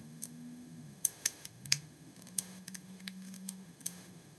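Light, sharp metallic clicks at an irregular pace, about a dozen or more: a 2.5 mm hex driver seating in and turning the cylinder-head bolts of an OS Max 105 model glow engine, tightening them down in a star pattern.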